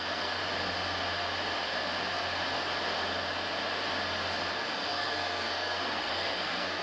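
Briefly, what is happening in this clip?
Diesel train engines running steadily.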